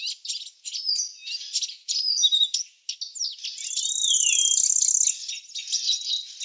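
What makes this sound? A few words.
insects and birds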